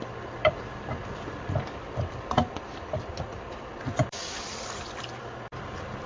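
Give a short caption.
Wooden spoon stirring thick seasoning paste in a stainless steel bowl: light scrapes and clicks against the metal over a steady low hum.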